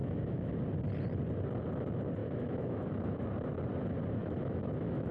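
Steady rush of wind over the microphone and scooter running noise while riding along a road at speed.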